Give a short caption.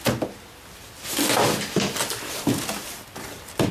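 Soft handling sounds: several light knocks and rustles as a hand moves among books and pencils on a wooden floor.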